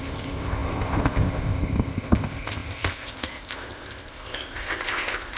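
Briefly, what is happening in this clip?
Mountain bike rolling over a dirt trail: a steady rumble of tyres and wind on the camera, with knocks and rattles from bumps.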